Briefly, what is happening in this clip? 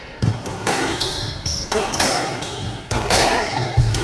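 Squash rally.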